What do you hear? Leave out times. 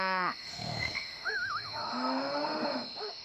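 Cows mooing: about five long, drawn-out moos one after another, over a steady high-pitched background tone.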